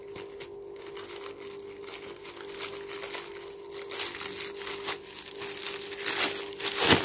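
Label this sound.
plastic bag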